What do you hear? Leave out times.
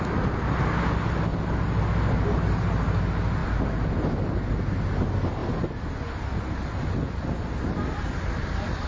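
A Subaru Impreza driving at city speed, heard from inside the car.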